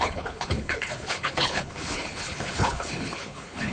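A man's stifled, breathy whimpers and short gasps of pain, after being struck in the groin by a pool ball.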